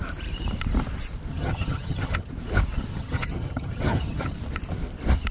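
Gusty wind buffeting the microphone in an uneven low rumble, with choppy water lapping against a small boat's hull.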